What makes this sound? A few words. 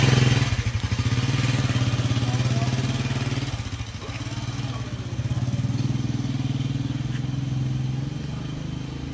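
engine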